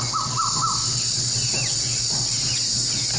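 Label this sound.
insects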